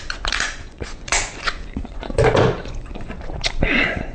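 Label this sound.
crab shell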